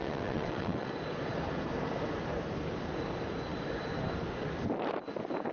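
Steady jet-aircraft noise across the apron: a broad roar with a low rumble and a faint high whine. About four and a half seconds in, the low rumble drops away suddenly and a few short uneven bursts follow.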